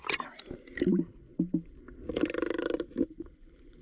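Water sloshing and gurgling, heard muffled with the microphone going under water, with scattered clicks and knocks from hands working on the submerged engine. About two seconds in comes a short burst of rushing, bubbling noise lasting under a second.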